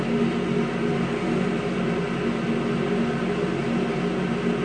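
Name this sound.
airbrush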